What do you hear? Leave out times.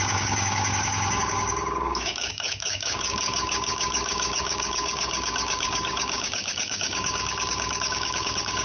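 Small brass twin-cylinder oscillating steam engine running smoothly.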